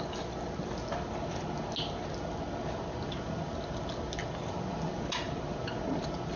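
A person eating grilled chicken and rice by hand: soft chewing and mouth sounds with a few sharp clicks, the loudest about one and a half seconds in and another about five seconds in.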